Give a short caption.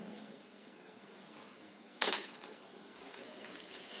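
A beaded garland dragged and jiggled across a tiled floor: several short bursts of rattling and scraping.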